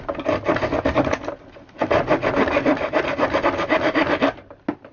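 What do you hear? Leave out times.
SOG Paratool multi-tool worked rapidly back and forth on wood: a steady rasping in long runs, broken by short pauses.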